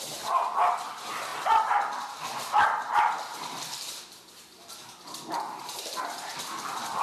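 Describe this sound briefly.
Dogs barking while play-fighting, in bouts of quick repeated barks with quieter stretches in between.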